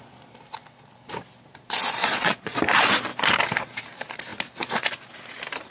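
Glued cardboard flap of a trading-card collection box being pried and torn open: two loud tearing rips about two and three seconds in, then smaller crinkles and scrapes of the cardboard.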